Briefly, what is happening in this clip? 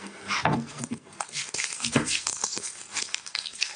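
Dry, papery garlic skins crackling and tearing as a garlic bulb is pulled apart and its cloves peeled by hand on a plastic cutting board, with occasional light knocks of the bulb against the board.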